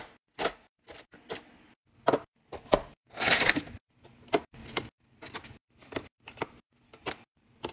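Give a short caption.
Packaged snack cups being set into clear plastic organizer bins.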